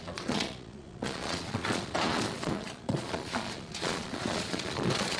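A large cardboard shipping box being opened and unpacked: tape being cut, cardboard flaps handled and plastic-bagged parts rustling, with irregular thuds and knocks.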